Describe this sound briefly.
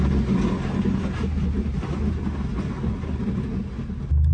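Honda Accord's engine pulling and accelerating, heard from inside the cabin.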